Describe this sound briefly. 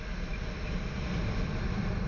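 Wind rushing over a hang glider's wing-mounted camera in flight, a steady low buffeting.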